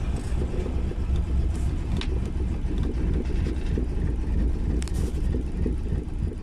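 A van's engine and tyres giving a low, uneven rumble as it rolls slowly along a rough dirt road, heard from inside the cab, fading as it slows almost to a stop near the end. Two sharp clicks sound, one about two seconds in and one about four and a half seconds in.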